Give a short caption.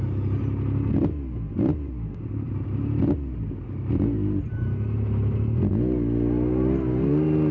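Yamaha YXZ1000R's three-cylinder engine working hard on a steep rocky hill climb, its revs rising and falling repeatedly as the throttle is worked.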